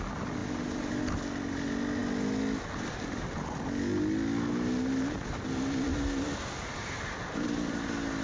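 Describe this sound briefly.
KTM 300 two-stroke dirt bike engine under way, its pitch rising and dropping again and again as the throttle is opened and rolled off, over steady wind and trail noise.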